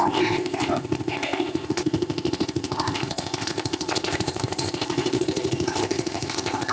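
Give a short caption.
A motor engine running steadily with a fast, even pulse.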